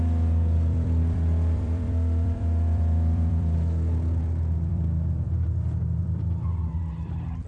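Truck engine droning steadily: a loud low hum with a slowly wavering higher tone on top. It breaks off abruptly near the end.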